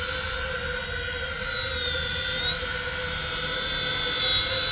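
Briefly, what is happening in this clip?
Eachine E129 micro RC helicopter flying.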